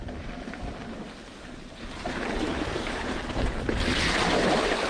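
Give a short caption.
Wind buffeting the camera microphone over the rolling noise of a mountain bike's tyres on a dirt trail.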